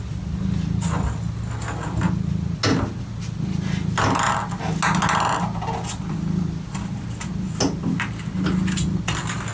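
Ping pong ball clicking and rolling against a bathtub as a cat bats it about: several sharp clicks, the loudest about three and five seconds in, with a short rattling roll between them. A cat's low, steady purr runs underneath.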